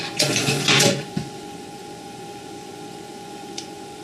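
Small 12 V geared motor whirring for under a second as it swings its arm round, ending in a sharp click as the telephone hook switch and relay cut it off at the preset position. After that only a faint steady tone and a couple of light ticks.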